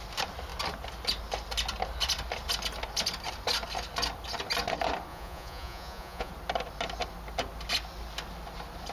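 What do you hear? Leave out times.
Rapid, irregular clicking and ticking of hand-tool work: a screwdriver turning screws into an air-conditioning condenser's metal control panel.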